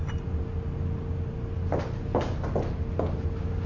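A small ceramic cup set down on a stone countertop: a single ringing clink, then a lighter tap about half a second later. A few soft scuffs follow between about one and a half and three seconds in.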